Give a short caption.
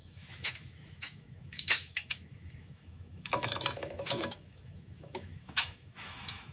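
Metal parts being handled on a steel workbench: a gasket and a steel flange are fitted against a turbocharger's turbine inlet flange. Scattered clinks, taps and scrapes of metal on metal, with louder knocks a few times over a low steady hum.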